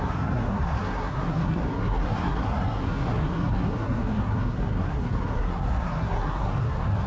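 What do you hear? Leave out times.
Car driving on city streets: steady road and traffic noise with a low engine hum.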